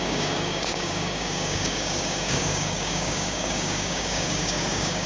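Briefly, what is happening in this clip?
A metal spatula scraping and tapping on a stainless-steel ice cream cold plate as thin frozen sheets are rolled, over a steady machine hum.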